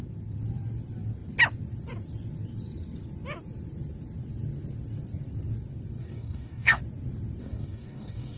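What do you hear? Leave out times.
Grey francolins giving scattered short chirps over a steady, pulsing high insect drone.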